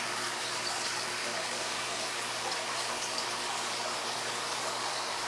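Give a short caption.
Aquarium filtration running: a steady rush and trickle of circulating water at the tank's agitated surface, over a steady low hum from the pump.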